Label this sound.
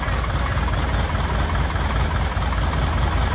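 aircraft engine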